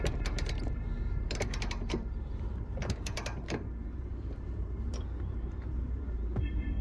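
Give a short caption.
Steel load-securing chain and a lever load binder clinking against each other and the wooden trailer deck as the chain is hooked up, in several short bursts of rattling links, over a steady low rumble.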